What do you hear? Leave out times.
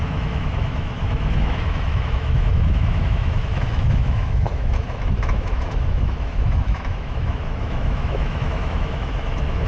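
Sportsmobile camper van driving, heard from a camera on its roof: a steady low rumble of engine and tyres.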